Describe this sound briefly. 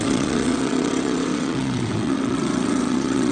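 Citroën 2CV air-cooled flat-twin engine on a home-built motorbike being started with starting fluid.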